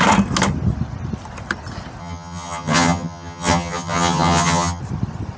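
Grinding wheels and flap discs clinking and scraping against each other in a plastic bucket as a hand rummages through them. Scattered short knocks come near the start and about three seconds in, with a longer clatter around four seconds in.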